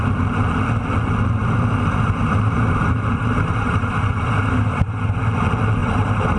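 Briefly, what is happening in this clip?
Motorcycle engine running at a steady cruise with wind rushing past, heard from a camera mounted low on the bike.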